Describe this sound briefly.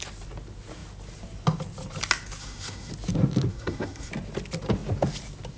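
Handling noises at a bedside cabinet.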